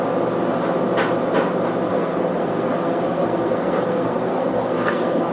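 Room tone: a steady low hum of background noise, with a few faint, brief rustles from hands handling a small cylindrical battery.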